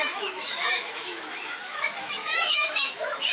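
Many children's voices talking and calling out at once, high-pitched and overlapping, with one louder shout near the end.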